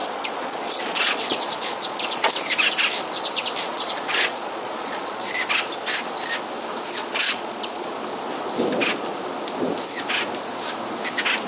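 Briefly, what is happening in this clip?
Small birds chirping in short, high, irregular notes over a soft steady hiss.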